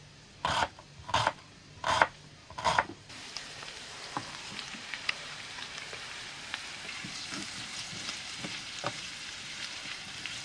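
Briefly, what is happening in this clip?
A knife slicing an onion on a wooden cutting board, about eight crisp cuts.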